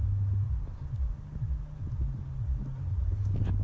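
Wind buffeting the camera's microphone: a loud, low rumble that eases a little mid-way and then picks up again.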